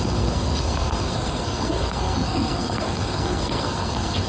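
Tennis ball bounced on a hard court before a serve: a short sharp tap about once a second, the last one loudest.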